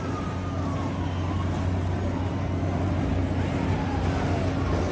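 Steady low mechanical hum of a circling fairground ride, with two faint tones sliding down in pitch over it.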